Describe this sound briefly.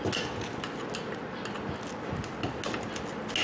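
A flat screwdriver prying at the crimped sheet-metal clamp tabs on a microwave oven magnetron's cover: scattered small metal clicks and scrapes.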